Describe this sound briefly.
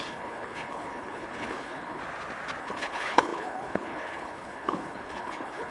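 Tennis racket strings striking the ball during a baseline rally on a clay court.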